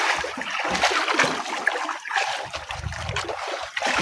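Sea water sloshing and splashing against the side of a boat, in uneven, irregular surges.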